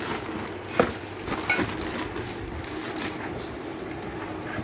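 Cardboard box and plastic wrapping being handled while a new pressure cooker is unpacked: rustling and crinkling, with a sharp knock about a second in and another just under two seconds in.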